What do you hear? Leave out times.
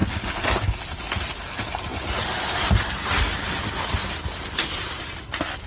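Clear plastic magazine wrapping crinkling and rustling as it is handled, with a paper letter sliding out, broken by a few sharp crackles.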